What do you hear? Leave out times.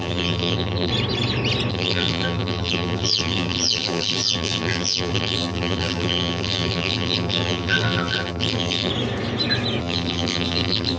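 A brood of newly hatched chicks peeping.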